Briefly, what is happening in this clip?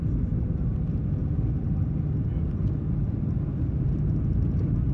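A motor vehicle's engine running on the move, a steady low hum that shifts a little in pitch with the throttle, over road and wind noise.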